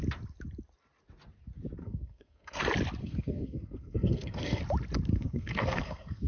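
Knocking and rattling inside an aluminum canoe, with water sloshing against the hull. The clatter is sparse at first and turns dense and loud about two and a half seconds in, then eases near the end.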